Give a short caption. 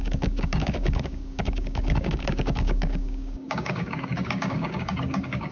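Typing on a QSENN DT35 87 mechanical keyboard with its stock Otemu Lime V3 silent tactile switches, polycarbonate plate, full foam dampening and PBT keycaps: a continuous run of rapid keystrokes.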